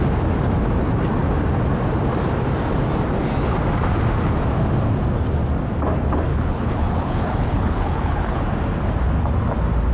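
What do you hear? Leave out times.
City street noise at a busy intersection: a steady wash of traffic, heaviest in the low rumble.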